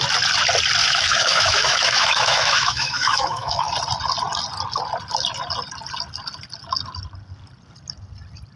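Water poured into a plastic tub: a strong, steady pour for about three seconds, thinning to a trickle and a few drips before it stops.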